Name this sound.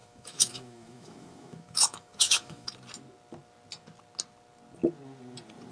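watch handling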